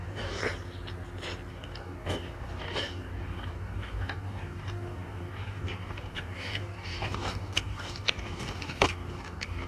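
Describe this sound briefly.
Close-miked eating sounds: crunching raw lettuce leaves and chewing a Thai noodle salad, in many short wet crunches and mouth clicks.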